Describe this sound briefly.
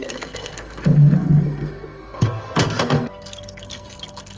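Water running from a bottled-water dispenser's tap into a small plastic scoop, in two spells with a steady low hum under the flow.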